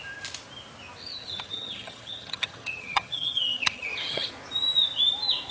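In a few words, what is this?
bird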